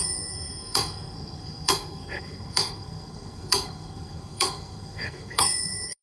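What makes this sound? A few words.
clock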